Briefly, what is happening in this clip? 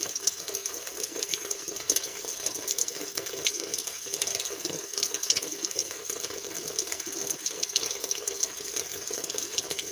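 Rainwater pouring steadily from a roof drainspout and splashing, with dense small drip ticks from the falling rain.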